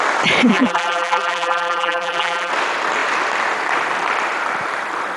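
Audience applauding, the clapping dying away near the end, with a brief voice heard about half a second in.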